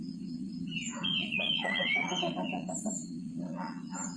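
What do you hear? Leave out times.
Horsfield's babbler (pelanduk semak) calls.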